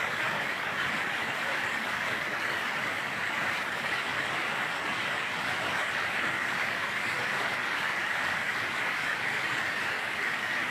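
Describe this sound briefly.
Heavy rain falling steadily: a loud, even hiss that does not let up.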